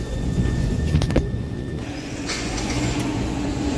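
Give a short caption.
Running noise of a Melbourne E2-class tram heard from inside the cabin, a low rumble with a steady high whine.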